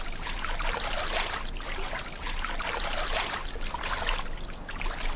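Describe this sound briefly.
Shallow water trickling and sloshing steadily, with a few sharper splashes standing out now and then.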